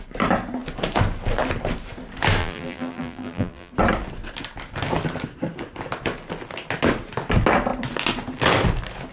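Packing tape being slit and a cardboard shipping box torn open by hand: an irregular run of short scrapes and rips with cardboard flaps rustling, then plastic packaging crinkling near the end as the contents are pulled out.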